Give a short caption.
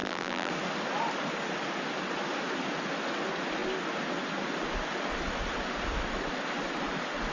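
Small mountain creek running over rocks, a steady rush of water. Now and then a low rumble comes and goes beneath it.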